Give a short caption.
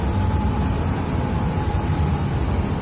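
Berlin S-Bahn electric train running, heard from inside the passenger car: a steady rumble of wheels on the track with a constant motor hum.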